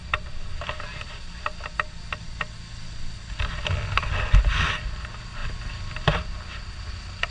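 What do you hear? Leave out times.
Motorcycle riding noise picked up by a camera mounted on the bike: steady engine and wind rumble, with scattered small knocks and clicks throughout.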